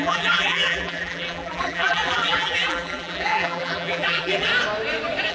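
Several spectators close by talking over one another: loud, indistinct chatter.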